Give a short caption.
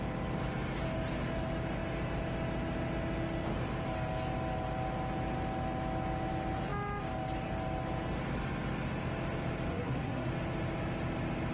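Concrete boom pump truck's engine running steadily under load while pumping concrete.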